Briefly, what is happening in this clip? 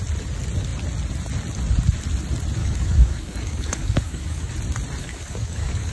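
Rain falling in a steady hiss around a wood bonfire, with a few sharp pops from the burning logs and low uneven rumbling underneath.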